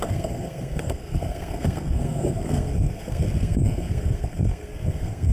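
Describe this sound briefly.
Muffled, uneven rumble of wind and sea water slapping against a small boat's hull, with scattered faint knocks.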